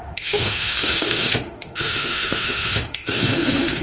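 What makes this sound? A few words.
toy motor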